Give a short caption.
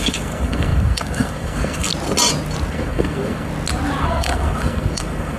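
Close-up eating sounds: bites and chewing, with scattered sharp clicks of cutlery.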